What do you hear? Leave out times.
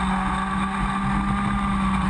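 Comer cadet kart's single-cylinder two-stroke engine running at race speed, its pitch falling off and climbing again several times as it slows for corners and accelerates out, with other karts' engines close ahead.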